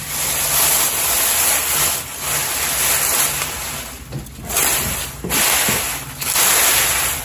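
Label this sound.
dry leaves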